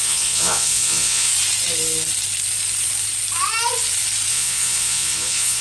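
Oxtails searing in oil in a cast-iron skillet: a steady sizzle of frying over a low steady hum. A brief high, voice-like call rises and falls about three and a half seconds in.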